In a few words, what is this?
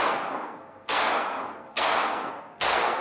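revolver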